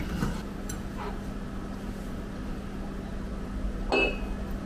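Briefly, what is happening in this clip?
Liquid pouring and dripping into a glass vessel during hand-made coffee, over a steady low hum.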